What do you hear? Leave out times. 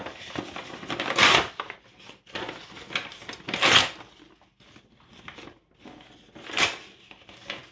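Sheets of printed paper and newspaper handled close to the microphone.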